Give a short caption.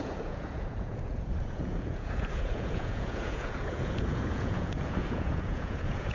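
Steady wind noise on the microphone over sea waves washing and breaking against the rocks.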